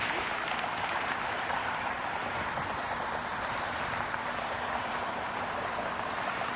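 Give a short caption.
Boeing 777-200ER's twin jet engines running at takeoff thrust during the takeoff roll, a steady roar.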